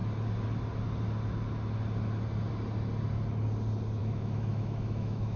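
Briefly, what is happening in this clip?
Cessna 172's piston engine and propeller running steadily in flight, heard inside the cabin as a constant low drone with a strong steady hum and airflow noise.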